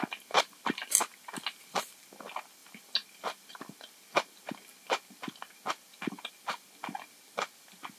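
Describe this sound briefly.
Close-miked mouth sounds of a person eating instant miso ramen noodles.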